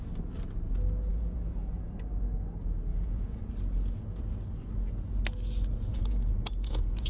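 Car running, heard from inside the cabin as a steady low rumble, with a few sharp clicks and knocks near the end.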